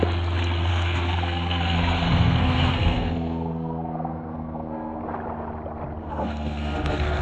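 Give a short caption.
Seawater rushing and splashing, with wind rumbling on a helmet-mounted GoPro's microphone while surfing.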